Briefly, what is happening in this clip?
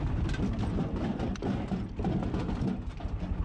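UTB Universal 445 tractor's four-cylinder diesel running under load, driving a PTO screw-cone log splitter, with irregular crackling and knocking as the cone bores into a log. The cone is not splitting it: the engine is not turned up to full throttle.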